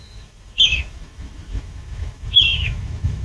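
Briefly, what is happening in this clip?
A young bird chick calling for its mother.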